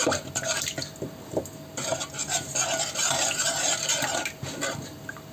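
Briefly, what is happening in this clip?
A metal spoon stirring thin sauce in an enamel bowl, scraping and clicking against the bowl.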